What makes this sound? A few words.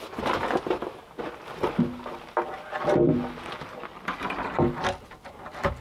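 hammer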